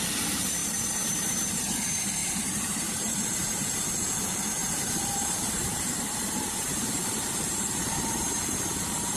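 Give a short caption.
Airbus H125 (AS350) helicopter starting up on the ground: the turbine's whine climbs steadily in pitch as the main rotor spools up from rest.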